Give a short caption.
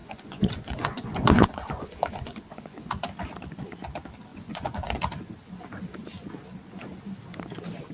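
Computer keyboard typing and clicking, picked up by the presenter's computer microphone.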